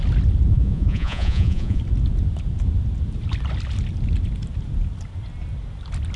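Wind rumbling on the microphone, with a few splashes and sloshes of a person wading in shallow river water and dipping his hands into it.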